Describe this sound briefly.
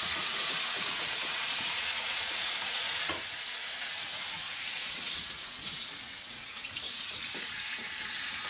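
Venison heart sizzling in a cast-iron skillet over an open hearth fire: a steady frying hiss.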